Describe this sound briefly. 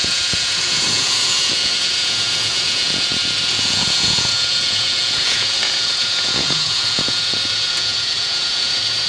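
Small model train running on its track.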